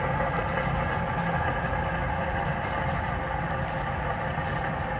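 Metal fidget ring spinners whirring steadily as they spin on hard surfaces, a continuous hum of several tones that slowly gets quieter as they wind down.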